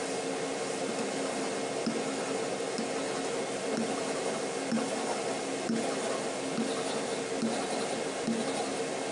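Marker tip tapping dots onto a whiteboard, one short click roughly every second starting about one and a half seconds in, over a faint steady hum.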